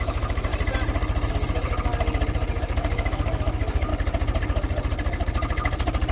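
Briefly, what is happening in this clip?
Small farm tractor's diesel engine running steadily.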